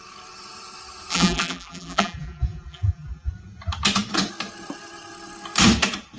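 Philips FC 931 cassette deck's transport mechanism clicking and clunking as its deck B buttons are pressed and it switches tape modes. The two loudest clunks come about a second in and near the end, with a scatter of lighter clicks between.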